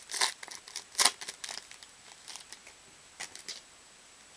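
Wrapper of a football trading card pack being torn and peeled open by hand: a quick run of crinkles and rips, the loudest about a second in, then a few softer crinkles about three and a half seconds in.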